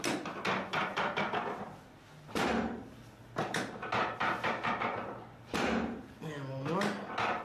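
Chiropractic drop table: the drop piece gives way under a thrust with a loud, sharp clack, twice about three seconds apart. Between the clacks, lighter quick clicks come from the table's mechanism as it is reset.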